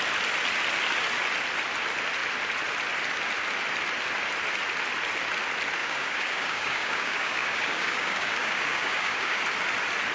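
Large studio audience applauding, steady and sustained, with some cheering mixed in.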